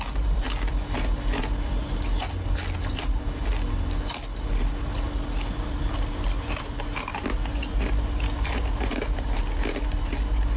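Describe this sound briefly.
Matcha-powdered ice being bitten and crunched close to the microphone, with a dense run of sharp cracks and crunches throughout, and chopsticks scraping and knocking ice in a takeaway tray. A steady low hum runs underneath.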